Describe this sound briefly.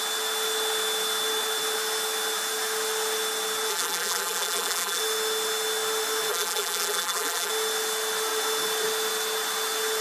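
Fireball V90 CNC machine's spindle running steadily while drilling a printed circuit board: a constant whine with a thin high tone over a hiss, without change in pitch or level.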